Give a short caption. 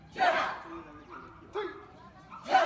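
Crowd chatter.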